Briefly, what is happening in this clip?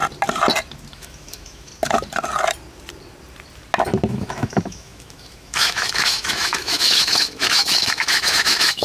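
Prawns and chili paste frying in an oiled wok while a wooden spatula stirs and tosses them.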